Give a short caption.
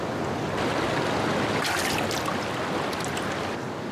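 River water rushing steadily below a cliff, its level shifting a little a few times.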